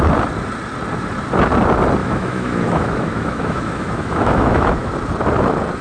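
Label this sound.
vehicle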